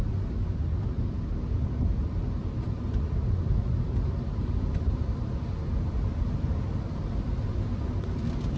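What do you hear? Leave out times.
Cabin noise of a Hyundai HB20 with the 1.6 four-cylinder engine and four-speed automatic, driving.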